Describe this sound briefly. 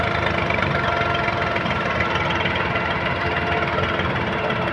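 Diesel engines of a Preet 987 combine harvester and a stuck tractor running steadily under load as the combine tries to pull the tractor free.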